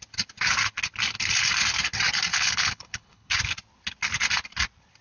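Aluminium foil crinkling and rustling under hands as butter is rubbed into salmon fillets laid on it: irregular scrunching, busy for the first few seconds, then sparser.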